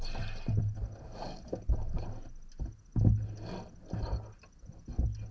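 Water sloshing in a filled tub with irregular dull thumps as feet in soaked shoes shift about under the water.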